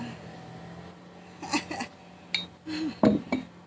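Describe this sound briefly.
Metal plate-loaded dumbbells knocking against a wooden bench as they are lifted off it.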